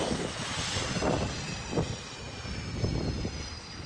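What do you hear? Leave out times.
Convair 580's Allison turboprop engines spooling down: a high turbine whine falls slowly in pitch and fades, over irregular low rumbling surges.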